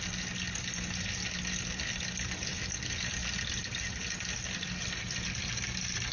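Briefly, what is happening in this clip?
Aquarium filter running: water steadily trickling and dripping back into the tank, with many small drip ticks over a steady low hum.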